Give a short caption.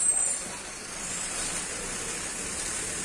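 City bus (Caio Apache Vip 4 body) running on the road.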